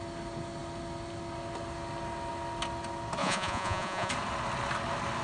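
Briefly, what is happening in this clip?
HP Color LaserJet M277n laser printer printing a page. Its motors start with a few clicks.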